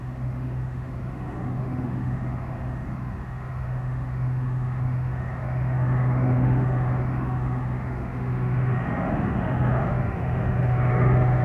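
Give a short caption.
Four-engine Lockheed C-130 Hercules turboprop flying low overhead.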